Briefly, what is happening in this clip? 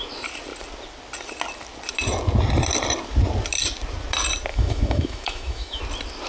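A hand hoe's metal blade chopping into dry, stony soil.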